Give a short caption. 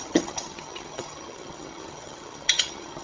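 Light metallic clicks and taps as the metal parts of a 60 mm flat-burr coffee grinder are handled and set down. There are about a dozen irregular taps.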